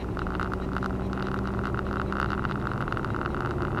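Car driving, heard from inside the cabin: a steady engine hum with road noise.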